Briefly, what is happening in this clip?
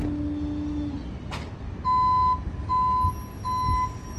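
Gaskin rear-loader garbage truck running its hydraulic packer: a steady machine whine that rises in pitch with three loud clanks as the packer cycles, settles back and stops.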